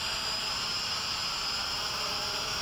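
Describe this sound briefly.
Hubsan H502E quadcopter's motors and propellers whining steadily in flight, the pitch wavering as it is steered.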